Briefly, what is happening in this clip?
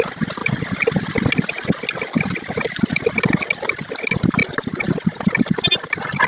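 Outdoor storm ambience from a stork-nest webcam's microphone, sped up sixteen times, so it becomes a dense, rapid crackle of short knocks with low surging rumbles.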